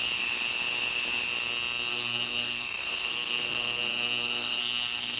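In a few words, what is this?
spark plug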